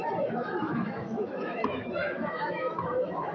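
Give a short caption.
A crowd of people chatting at once, many voices overlapping into a steady murmur of conversation.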